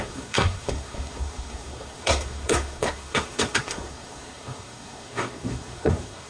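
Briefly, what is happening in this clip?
Irregular knocks, taps and scuffs as a cat paws a small toy ball on a cat-tree basketball hoop and grips the carpeted post.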